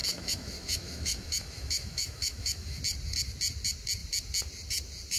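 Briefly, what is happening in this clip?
Cicada singing.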